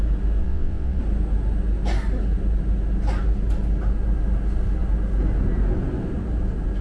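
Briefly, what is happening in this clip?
Heavy low rumble inside a TransJakarta bus, from the engine and the road as the bus pulls away from a busway stop.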